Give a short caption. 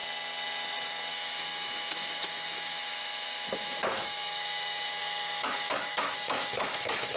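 A wooden table leg struck to knock it free of its joint: one sharp knock.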